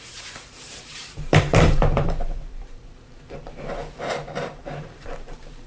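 Packaging being handled while a laptop is unboxed. Two sharp knocks come about one and a half seconds in as the box, sleeve and laptop knock together, followed by light rubbing and sliding of the packaging.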